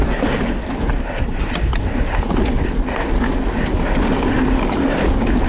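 Mountain bike riding down a dirt flow trail: a steady low rumble of riding noise with a few sharp clicks and rattles from the bike.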